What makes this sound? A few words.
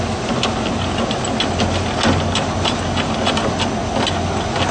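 cutting machine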